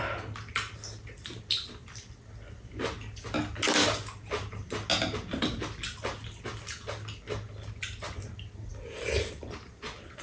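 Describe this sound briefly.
Two people eating rice cake soup: spoons and chopsticks clinking against ceramic bowls, with slurping of broth and chewing.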